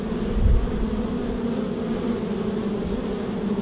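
Honey bees buzzing steadily at a hive entrance, a continuous low hum with a higher overtone. A brief low thump less than a second in.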